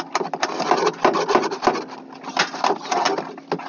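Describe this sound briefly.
Irregular knocks, scrapes and thuds of old wooden floor boards being pried up and dragged off a school bus's steel floor, with a faint steady hum underneath.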